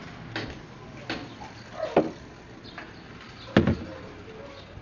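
Scattered sharp knocks and clicks, the loudest a heavy thump about four seconds in.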